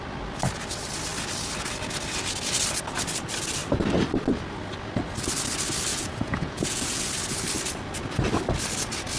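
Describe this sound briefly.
A cloth rubbing Tru-Oil finish into the wooden sides and bottom of a small toolbox, a steady wiping sound broken by occasional sharp knocks and taps.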